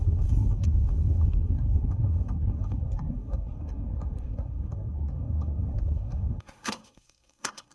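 Road rumble inside a moving car's cabin, with a light even ticking of about three clicks a second that fades slightly. The rumble cuts off suddenly about six and a half seconds in, followed by two brief sharp clicks.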